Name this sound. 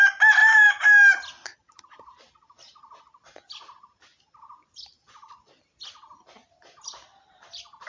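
rooster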